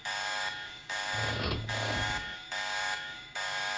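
Alarm sounding in repeated blasts, about one a second. A low hum briefly joins in near the middle.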